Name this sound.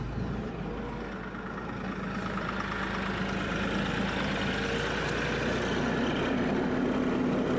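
excavator engine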